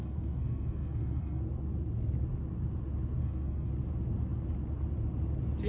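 Steady low rumble of road and engine noise inside the cabin of a car driving at motorway speed.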